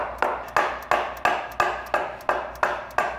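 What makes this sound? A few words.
hammer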